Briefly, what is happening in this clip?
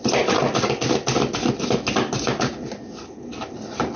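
A deck of tarot cards shuffled by hand: cards slapping and clicking against one another in an uneven patter, with a few sharper knocks.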